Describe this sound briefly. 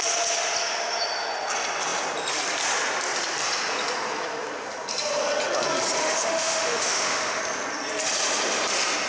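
Ball hockey play echoing in an arena: repeated clacks and knocks of sticks and the ball on the concrete floor and boards.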